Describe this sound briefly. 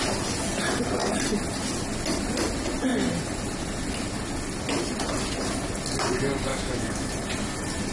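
A metal ladle scraping and clinking against a pan on a gas range while stirring, with a handful of sharp knocks over a steady background rush.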